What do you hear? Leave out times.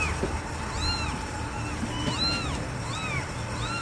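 Young kittens mewing.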